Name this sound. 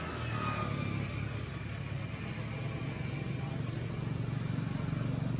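vehicle engine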